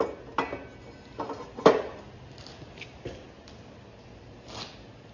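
Pieces of steel stock being handled and set down on a metal chop saw's base and fence: a series of light metal clanks and knocks, the loudest about one and a half seconds in.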